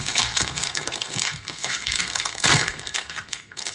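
Hockey card pack wrapper being torn open and crinkled in the hands: a steady run of crackling rustles with a sharper, louder crackle a little past halfway.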